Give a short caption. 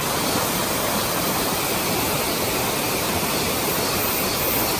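Mountain stream rushing over rocks in small rapids: a steady, even rush of water.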